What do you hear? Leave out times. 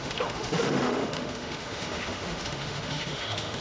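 Battered cauliflower pieces deep-frying in a large steel pot of hot oil.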